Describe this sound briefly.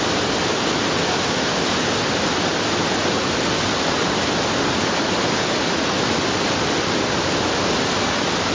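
Steady roar of whitewater rapids on a large mountain river.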